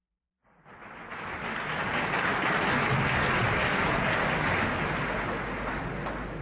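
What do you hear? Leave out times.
Concert audience applauding.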